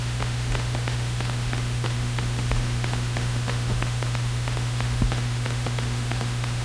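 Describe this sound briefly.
Steady hiss and low hum of an old film soundtrack, with faint scattered crackles; no distinct sound of the work on the wheel is heard.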